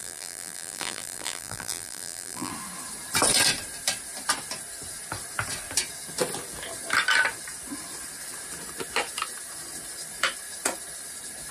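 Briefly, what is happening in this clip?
Irregular small clicks, clinks and knocks of objects being handled, scattered through with quiet gaps.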